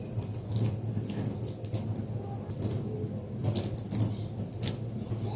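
A hand squeezing and rolling wet, sticky chicken pakora mixture (minced chicken, onion, gram flour and egg) into small balls: faint, irregular squelches and smacks of the wet mixture.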